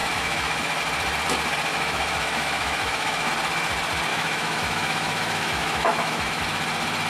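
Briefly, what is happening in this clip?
LogMaster sawmill's engine idling steadily, with a constant whine over a low hum. A few sharp knocks sound over it.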